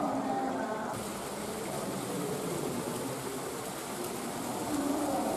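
Steady rush of flowing water; a brighter high hiss joins about a second in and holds.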